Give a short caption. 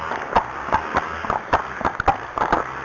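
Hooves of a Friesian and an Arabian horse clip-clopping at a walk on a wet tarmac lane, in a steady uneven rhythm.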